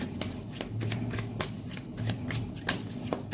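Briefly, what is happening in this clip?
Deck of tarot cards being shuffled by hand: a steady run of soft, irregular card clicks and slides.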